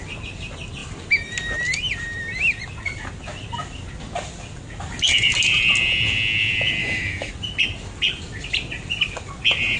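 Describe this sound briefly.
Young chickens pecking feed from a feeder: sharp tapping pecks and short chirps.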